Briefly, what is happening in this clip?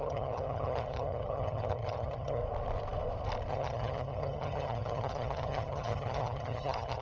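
Mountain bike riding along at speed, heard from a camera on the handlebars: a steady rolling noise of the tyres and frame mixed with wind on the camera.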